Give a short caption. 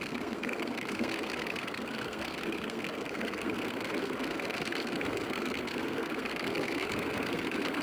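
Mountain bike coasting fast downhill on asphalt: a steady rush of tyres on the road and air past the microphone, with a fine rattle from the bike.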